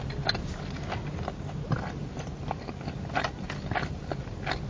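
Close-miked chewing of a mouthful of sushi burrito: wet mouth clicks and smacks at an uneven pace, over a steady low hum.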